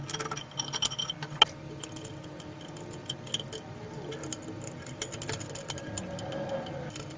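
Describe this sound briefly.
Small metal parts and a plastic lamp housing being handled and fitted together during reassembly.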